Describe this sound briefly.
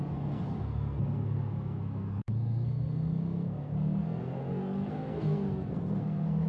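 2018 Subaru STI's turbocharged 2.5-litre flat-four.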